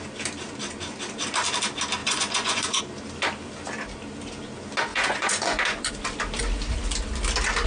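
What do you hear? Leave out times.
Clattering and knocking of metal home-brewing gear being handled as the coiled wort chiller and its hoses are lifted off a stainless Grainfather kettle.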